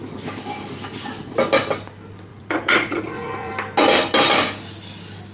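Roasted kalonji (nigella) seeds being scraped and knocked out of a nonstick pan with a wooden spoon onto a steel plate: several scrapes and knocks of utensil on pan and plate, a metallic clink that rings on briefly about three seconds in, and the two loudest knocks about four seconds in.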